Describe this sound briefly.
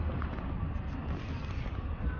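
Engine and road noise of an open-sided 4x4 tour truck driving over a rough dirt track, heard from the passenger benches.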